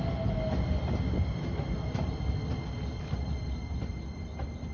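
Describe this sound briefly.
Electric commuter trains running through a station: steady rail rumble with wheel clatter.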